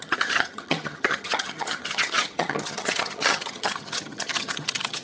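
Foil blind-bag packet being torn open by hand, then a thin yellow paper wrapper crinkled and unfolded from around a small toy figure: a dense, irregular run of crackles and crinkles.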